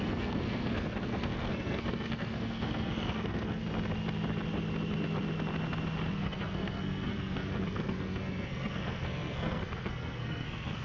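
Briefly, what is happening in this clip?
Yamaha YZF R6's 600 cc inline-four engine running under way as the bike is ridden.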